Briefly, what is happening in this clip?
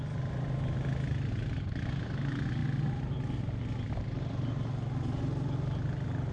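ATV engine running steadily while the quad is ridden, a constant low drone.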